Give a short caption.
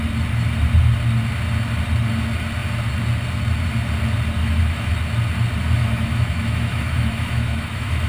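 Car driving at highway speed heard from a camera suction-mounted on its roof: a steady low rumble of wind and engine with a hiss of tyres on wet pavement.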